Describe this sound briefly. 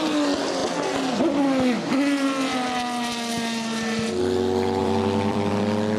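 Maserati MC12 GT1's V12 racing engine at speed. The note rises and falls through quick gear changes with sharp downshift blips.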